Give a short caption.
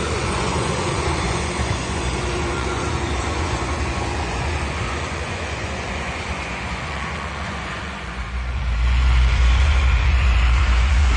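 Toll-road traffic passing: the steady tyre and engine noise of cars and trucks on the motorway.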